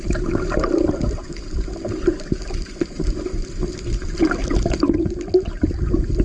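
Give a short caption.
Seawater heard through a camera held underwater: muffled sloshing and gurgling, with frequent knocks and clicks and a steady hum underneath.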